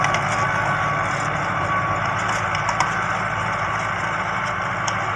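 Fiat 640 tractor's diesel engine running steadily under load as it drives a rotary tiller through the soil, fading a little as it moves away.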